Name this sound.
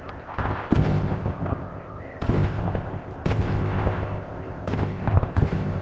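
fireworks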